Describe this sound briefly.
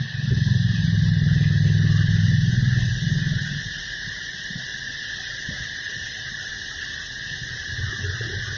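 Heavy rain falling with a steady hiss, while vehicles pass on the wet road.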